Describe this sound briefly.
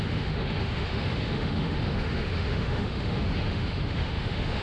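Steady wind noise on the microphone of a gravel bike riding at speed, with the rush of tyres rolling on a gravel road.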